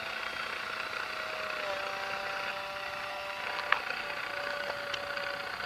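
Small electric model-plane motor and plastic propeller whining as the free-flight foam plane climbs away, one steady tone that sinks slightly in pitch. A single sharp click comes about three and a half seconds in.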